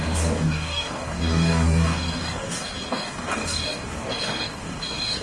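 Heavy Fuso truck's diesel engine revving in low surges as it creeps forward under load, loudest early and again about one and a half seconds in. A back-up alarm beeps steadily over it, with a few short hisses.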